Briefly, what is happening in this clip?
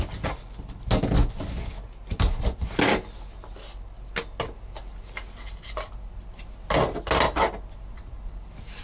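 Hands handling a cardboard trading card box and a stack of cards on a tabletop: about nine irregular knocks and taps as the box is opened and set down and the cards are squared up.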